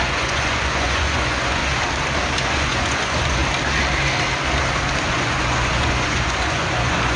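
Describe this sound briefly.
Steady rain falling on the broad leaves of a loquat tree, with occasional sharp drips striking close by. A low rumble comes and goes underneath.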